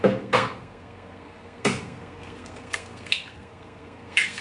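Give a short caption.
Scattered clinks and knocks of a ceramic bowl and eggs being handled on a stainless-steel counter, an egg tapped and cracked open on the bowl's rim; a few sharper knocks stand out among lighter clicks.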